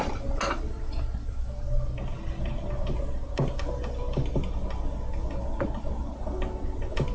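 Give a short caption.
A paintbrush mixing wet watercolour paint in a palette.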